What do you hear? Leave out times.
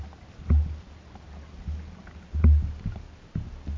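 Small waves slapping against a kayak's hull as it drifts under sail.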